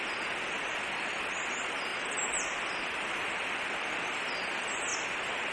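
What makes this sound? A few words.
forest ambience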